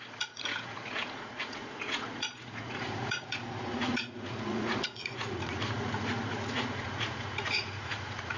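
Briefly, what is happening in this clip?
A fork and fingers tossing a leafy salad on a metal tray. Irregular clinks and scrapes of the fork against metal and foil.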